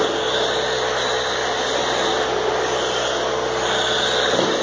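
Radio-controlled racing cars running laps on a carpet track: a steady high motor whine and tyre hiss that swells and fades as cars pass.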